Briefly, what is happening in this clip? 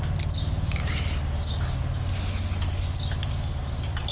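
Spoon and fork scraping and clinking against a plate of rice and stir-fry.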